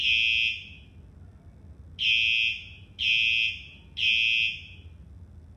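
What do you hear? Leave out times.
A school fire alarm sounding the temporal-three evacuation signal.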